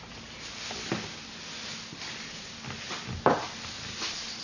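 Kitchen food-preparation sounds: a steady hiss with a few light knocks and one sharp knock about three seconds in.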